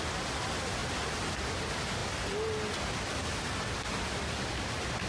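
Steady rushing of the Itiquira waterfall, an even hiss at a constant level. About two seconds in, a short low hooting call rises and falls once, and two sharp clicks follow in the second half.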